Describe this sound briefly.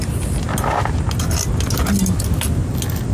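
Scattered light clicks and clinks of chopsticks and tableware against dishes, over a steady low background rumble.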